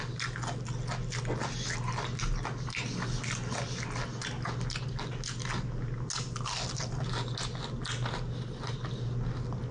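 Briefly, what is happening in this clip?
Close-up chewing and crunching of food.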